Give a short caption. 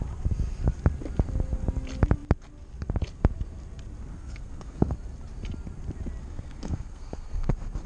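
Low rumble and irregular knocks and rattles picked up by a camera mounted on an electric bike's handlebars as the bike is handled and moved.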